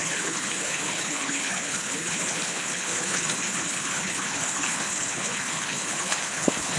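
Hot tub jets churning the water, a steady bubbling rush.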